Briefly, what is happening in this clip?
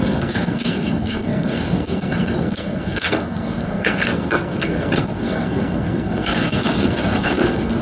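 Wood fire of dry branches burning in a metal drum, crackling with irregular sharp pops and snaps.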